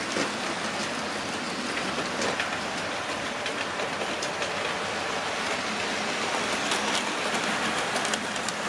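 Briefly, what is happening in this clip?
Model railway trains running on the layout's track: a steady hiss of locomotive motors and wheels on rails, with occasional light clicks.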